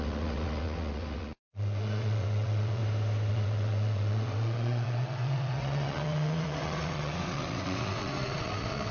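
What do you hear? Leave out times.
Nissan Cefiro A31's engine pulling under load on a chassis dynamometer.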